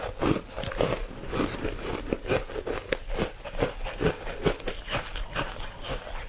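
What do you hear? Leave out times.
Biting and chewing of foam ice dusted with green powder: a steady run of many small, rapid crunches.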